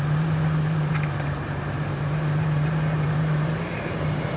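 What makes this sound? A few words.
truck engine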